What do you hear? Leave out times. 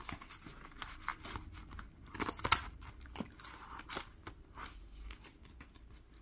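Banknotes and a cash envelope rustling and crinkling as bills are stuffed into the envelope by hand, with scattered light clicks and taps.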